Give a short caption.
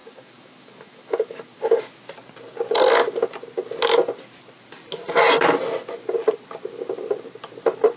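A large stepper motor from a photocopier, turned by hand as a generator, and the small stepper motor it drives clicking and ticking in short, irregular spurts as the shafts step round.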